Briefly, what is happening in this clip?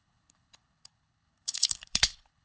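Flush cutters snipping through 3D-printed plastic support material and the supports snapping and crackling as they break away from the printed figure. The sound comes in irregular clusters of sharp clicks and crackles with short pauses between them.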